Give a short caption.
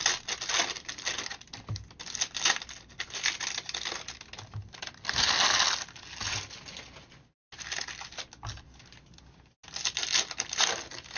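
Foil trading-card pack wrappers crinkling and tearing as packs are opened, with cards being handled and shuffled.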